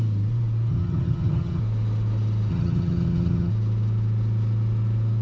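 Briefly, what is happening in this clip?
K-swapped Honda Civic engine heard from inside the cabin, accelerating hard.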